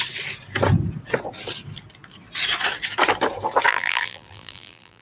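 Paper pages of a picture book being turned and leafed through by hand, rustling in two spells.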